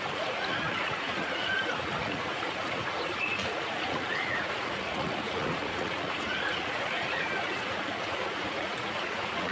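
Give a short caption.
Steady rushing of a small river's flowing water.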